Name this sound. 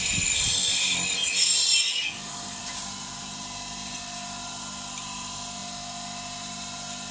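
bench grinder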